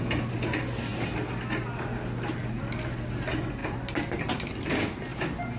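Shopping cart being pushed across a hard store floor, its wheels and wire frame giving off a run of irregular small clicks and rattles over a steady low hum. A couple of sharper clicks come a little after three and a half seconds in, followed by a brief louder noisy burst.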